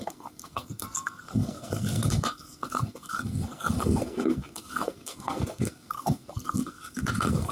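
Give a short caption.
Close-up mouth sounds of biting and chewing water-soaked pieces of terracotta clay pot: irregular sharp crunches and cracks mixed with wet, thick chewing.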